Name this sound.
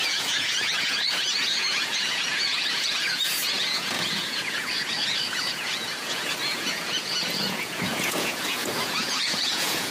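forest ambience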